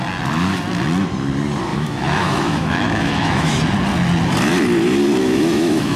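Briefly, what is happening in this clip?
Several motocross bikes racing on a dirt track, their engines revving up and down and overlapping, the pitch rising and falling continually as the riders accelerate and back off.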